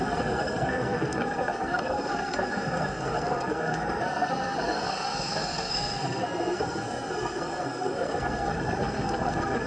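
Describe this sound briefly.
Scuba diver breathing through a regulator, heard underwater through a GoPro housing: a continuous rush and rumble of exhaled bubbles.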